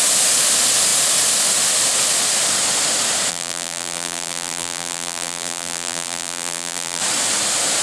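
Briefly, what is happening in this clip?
Waterfall pouring over a rock ledge into a pool: a steady, loud rush of falling water.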